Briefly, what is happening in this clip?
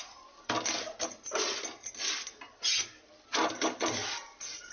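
Metal spatula scraping and clinking against a tawa griddle as a paratha is lifted and turned, in several short irregular bursts.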